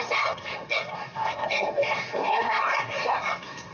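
Several young children's voices, excited shouting and chatter with swooping pitch while they play.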